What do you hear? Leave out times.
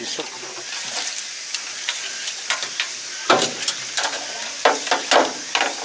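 Sharp metallic knocks and clicks as the hinged fuel-filler cover on the side of a Kubota ARN460 combine harvester is opened by hand and the filler cap handled.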